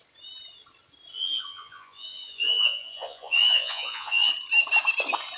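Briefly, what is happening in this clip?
Swamp ambience.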